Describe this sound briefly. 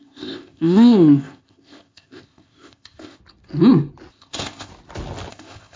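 Crisp pork rinds crunching as a person bites and chews them.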